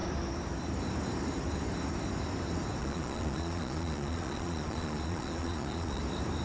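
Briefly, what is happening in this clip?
Crickets chirping in a fast, steady pulsing trill over a low steady hum.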